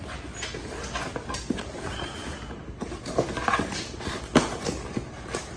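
Irregular light knocks, taps and rustling of a cardboard box being handled and worked open by hand.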